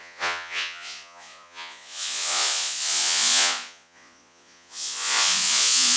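Small bee fireworks shooting off with a loud high hissing rush, twice, each about one and a half seconds long, the second cut off suddenly; a few sharp pops in the first second.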